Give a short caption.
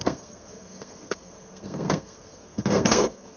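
Metal license plates being put up on a wall: a run of about six short, irregular bursts of knocking and scraping.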